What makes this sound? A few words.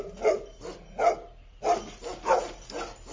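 dog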